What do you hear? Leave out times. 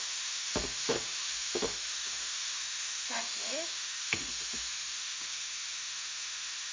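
Beef and onion sizzling steadily in a frying pan over low heat, with several sharp clinks of a metal spoon against the sugar container and the pan.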